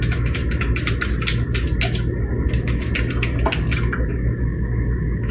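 A cat licking and lapping at the mist nozzle of a home humidifier: a fast, irregular run of small wet clicks that thins out about four seconds in as the cat pulls back.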